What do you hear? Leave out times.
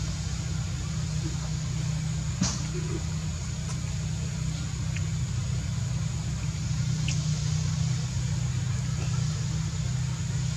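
A steady, even, low engine hum, with a faint steady high-pitched whine above it and a few isolated soft clicks.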